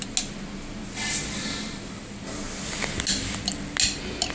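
A metal spoon clicking and clinking faintly against steel, as spoonfuls of ghee are scooped and measured out, with the sharpest clinks about three and three and a half seconds in.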